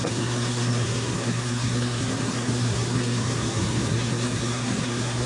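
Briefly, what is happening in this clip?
Aquarium equipment running: a steady low pump hum under an even wash of moving, bubbling water, with a few faint clicks.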